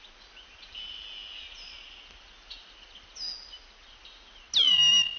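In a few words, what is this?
wildlife calls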